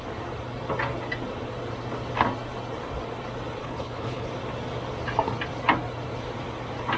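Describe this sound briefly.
A new car radiator being worked down into the engine bay: a handful of short knocks and clicks as it bumps against the surrounding parts.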